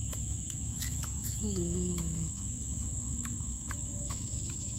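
Steady high-pitched chirring of crickets. Over it come scattered light clicks and crunches of fried grasshoppers being chewed, and a short low hummed voice sound about two seconds in.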